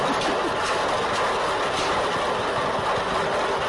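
Lottery draw machine mixing its numbered balls: a steady rush with the balls clattering against one another and the chamber walls, continuous throughout.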